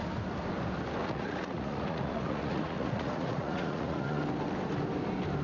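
Motorboat engines running, with wind buffeting the microphone.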